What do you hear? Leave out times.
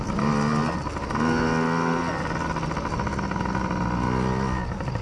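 Several small 50cc dirt-bike engines revving up and down over and over as they race, their pitches rising and falling and overlapping, over a steady low engine drone.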